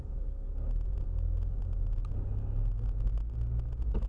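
Steady low rumble of a car's engine and tyres heard from inside the moving car through a dashcam microphone.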